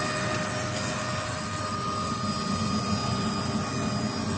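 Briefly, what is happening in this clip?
BXJ-3S bamboo skewer sharpening machine running steadily, a constant machine whine of several steady tones over a broad hiss.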